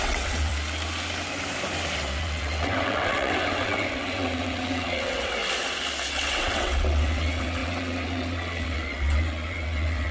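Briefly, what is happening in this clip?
Heavy earthmoving machinery working: a big diesel engine runs with a deep, uneven rumble and swells louder a couple of times.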